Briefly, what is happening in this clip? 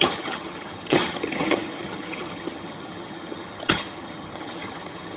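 Machete blade chopping through brush and wood under coconut palms: a handful of separate sharp whacks.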